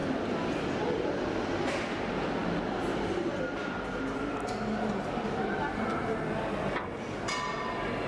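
Indistinct background chatter of many people in a large indoor hall, a steady hubbub with a few sharp clicks.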